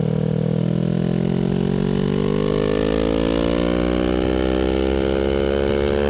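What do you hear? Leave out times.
Kawasaki Ninja 650R's parallel-twin engine running hard on track.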